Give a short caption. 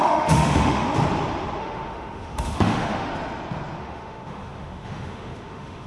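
Racquetball rally: a string of sharp smacks as the ball is struck by racquets and hits the court walls, each echoing in the enclosed court.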